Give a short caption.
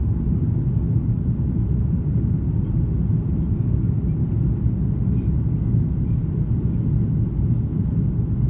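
Steady low rumble of jet engines and rushing air heard inside the cabin of an Airbus A330-300 climbing out after takeoff.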